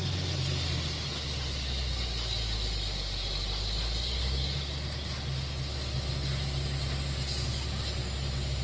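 Truck-mounted borewell drilling rig running under load: a loud, steady deep engine drone, with a hiss of water and mud being blown up out of the bore around the drill pipe.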